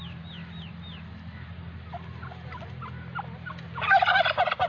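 A domestic tom turkey gobbling once, a loud, rapid rattling call lasting about a second, a little past the middle; it is a strutting tom, tail fanned in display.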